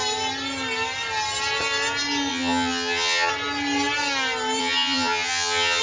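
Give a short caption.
Two small two-stroke model airplane engines running at high revs, their whining pitches wavering up and down as the radio-controlled combat planes loop and pass.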